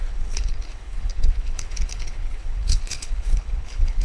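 Light clicks and short rustles from handling a plastic fashion doll and its small fabric shorts, with a cluster of them about three seconds in, over a low handling rumble.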